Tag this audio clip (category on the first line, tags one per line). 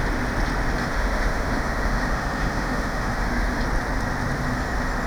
Soundscapes > Nature
data-to-sound
field-recording
phenological-recording
modified-soundscape
natural-soundscape
raspberry-pi
weather-data
alice-holt-forest
sound-installation
Dendrophone
nature
artistic-intervention
soundscape